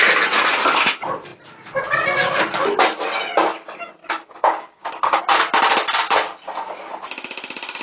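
Thin sheet metal being cut with hand shears and handled, with irregular snips, scrapes and clanks. A rapid, even ticking rattle comes about seven and a half seconds in.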